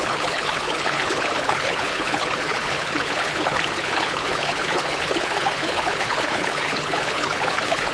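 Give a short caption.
Small mountain stream running over stepped rocks and little cascades: a steady rush of babbling, splashing water.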